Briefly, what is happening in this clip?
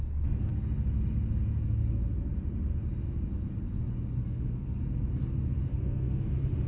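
Coach bus on the move: a steady low engine and road rumble. It changes abruptly a few times, with a few faint light clicks.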